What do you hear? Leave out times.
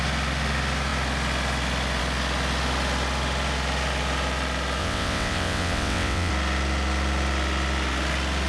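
Yanmar EF393T four-wheel tractor's diesel engine running steadily under load as it drives a rear rotary tiller through wet rice-paddy mud.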